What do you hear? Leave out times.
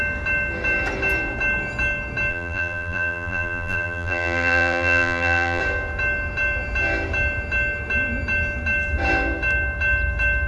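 BNSF freight locomotive's air horn sounding for the grade crossing as the train approaches.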